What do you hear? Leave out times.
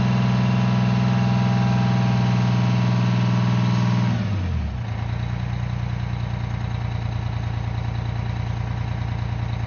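GM PD-4104 coach's Detroit Diesel two-stroke engine idling at a steady raised speed.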